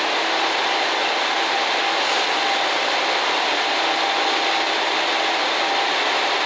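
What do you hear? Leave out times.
2000 series and N2000 series diesel railcars running with a steady hum during coupling.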